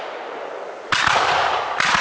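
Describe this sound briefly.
Aerial display firework shells bursting.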